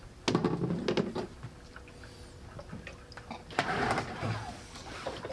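Small Yamaha outboard motor being pull-started: the recoil starter cord rasps out in three separate pulls, and the engine does not catch.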